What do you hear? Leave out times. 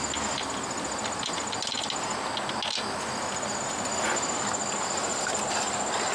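Scattered metallic clicks and clinks of a bolt and hand tools against the engine as the starter's top mounting bolt is fitted. Behind them runs a steady high insect trill that breaks off a couple of times.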